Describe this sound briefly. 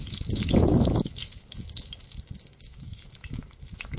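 Halved eggplants sizzling as they fry on a large steel saj pan over a wood fire, a steady hiss broken by a few abrupt cuts.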